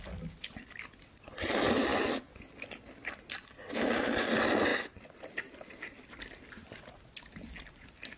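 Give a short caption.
Close-miked slurping and chewing of thick, chewy jjolmyeon noodles in spicy red-pepper sauce.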